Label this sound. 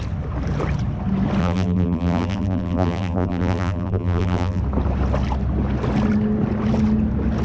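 rain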